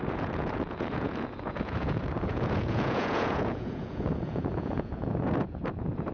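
Storm wind buffeting the microphone in heavy gusts over the noise of a Boeing 787's jet engines as it passes low overhead with its gear down. The jet noise swells to its loudest about two and a half seconds in, as the aircraft goes directly overhead, then fades as it climbs away.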